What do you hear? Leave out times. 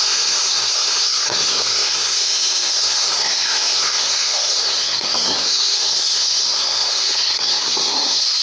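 Chopped onion mixture sizzling in hot ghee in a metal karahi.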